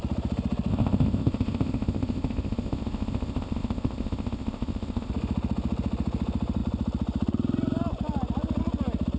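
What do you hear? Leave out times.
Dirt bike engine running steadily at low trail speed, heard from on the bike being ridden.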